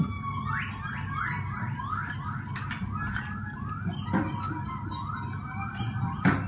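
A repeated squeaky, whistle-like call that sweeps upward in pitch about two times a second, like an alarm, over a steady low rumble. A few sharp knocks cut in, the loudest shortly after the start and near the end.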